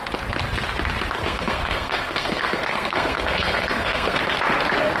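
Many people walking on pavement: a quick, irregular patter of hard shoe steps from a marching crowd.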